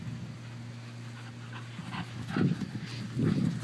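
A cocker spaniel panting, with a few short breaths in the second half, over a faint steady low hum.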